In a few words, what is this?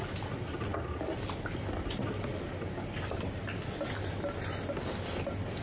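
cutlery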